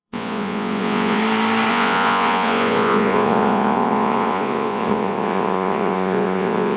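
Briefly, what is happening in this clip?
Hill-climb race car engines at full throttle, each pulling hard up through the gears.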